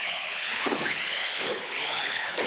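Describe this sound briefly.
Several radio-controlled UTV trucks racing on a concrete floor, their electric motors whining in overlapping tones that rise and fall as the drivers throttle up and back off through the turns.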